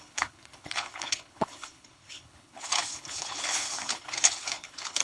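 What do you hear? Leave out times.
Plastic sheeting crinkling and rustling as it is handled and spread over a hut frame, in three long stretches with scattered crackles between.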